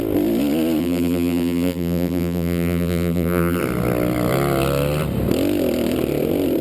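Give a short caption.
450-class motocross bike engine at race pace, revving up and down over and over as the throttle opens and closes.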